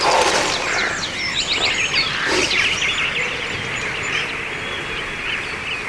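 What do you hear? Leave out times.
Many birds chirping and calling around a cliff face, a steady stream of short, quick calls.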